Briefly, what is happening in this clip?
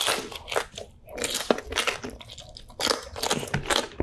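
Wet chewing and slurping of thick sauce-coated noodles and dumplings, with irregular smacking mouth sounds throughout.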